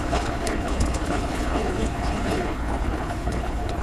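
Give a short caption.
Computer mouse and keyboard clicks, light and irregular, over a steady low hum of room and computer noise.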